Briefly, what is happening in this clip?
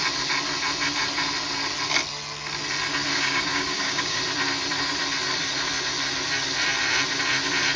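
Angle grinder grinding a worn carbide forestry-mulcher tooth clamped in a vise, flattening the humps on the tooth's top.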